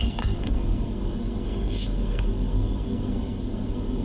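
Bottle opener working the metal crown cap off a glass beer bottle: a few light metal clicks, then a short hiss of escaping gas about two seconds in.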